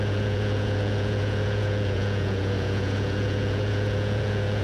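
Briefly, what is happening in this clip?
Claas Arion 530 tractor with its Krone EasyCut F 320 front disc mower running steadily while cutting grass.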